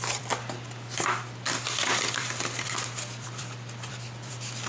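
Paper banknote, tracker card and laminated cash envelopes rustling and crinkling as they are handled, with a cluster of sharp crinkles in the first three seconds and lighter rustles after. A steady low hum runs underneath.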